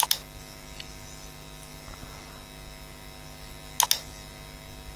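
Two quick double-clicks of a computer mouse, one just after the start and one about four seconds in, over a faint steady mains hum.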